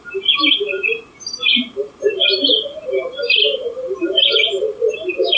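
A songbird singing short chirped phrases about once a second, over a busy patter of faint, short, low notes.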